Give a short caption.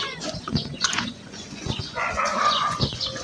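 Small birds chirping repeatedly, over the soft scuffling of puppies tumbling on gravel.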